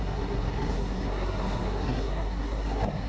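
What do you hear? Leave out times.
Amusement-park ride car's engine running steadily as the car drives along its track, a constant low drone.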